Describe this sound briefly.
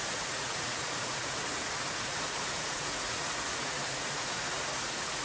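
Fountain water splashing steadily: a ring of vertical jets falling back into a shallow basin.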